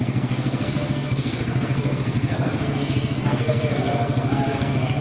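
A small engine running steadily at idle, with a rapid, even pulse.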